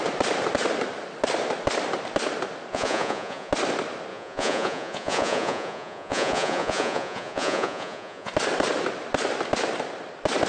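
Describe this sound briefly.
Tank Buster 100-shot single-ignition fireworks cake firing a continuous volley.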